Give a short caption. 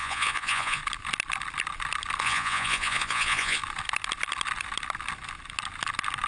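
Dirt bike riding a muddy trail, its engine running steadily under a dense, continuous crackle of rapid clicks and rattles.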